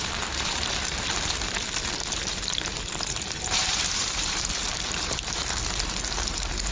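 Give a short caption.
Chicken pieces in a crushed Lay's chip coating sizzling as they deep-fry in hot oil in a kadai with a wire frying basket.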